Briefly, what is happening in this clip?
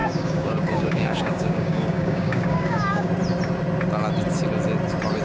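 Auto-rickshaw's motor running steadily, heard from inside the open passenger cabin, with wind buffeting the microphone.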